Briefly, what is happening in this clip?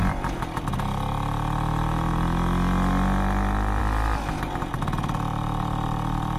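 A motor scooter engine revving.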